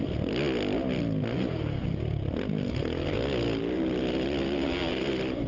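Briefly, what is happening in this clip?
Motocross bike engine revving up and down over and over as the rider accelerates and shifts around a dirt track, heard up close from a camera mounted on the bike.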